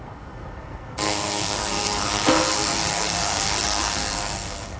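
Tattoo machine buzzing steadily as the needle works into skin. The buzz starts suddenly about a second in, holds a steady pitch, and fades away near the end.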